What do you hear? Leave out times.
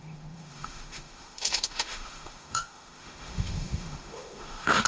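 Irregular sharp clicks and light clinks from small ice-fishing tackle being handled over a bucket, with a few soft knocks.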